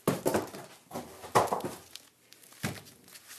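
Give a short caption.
Cardboard box and paper wrapping being handled and torn open to get a guitar neck out: rustling and crinkling.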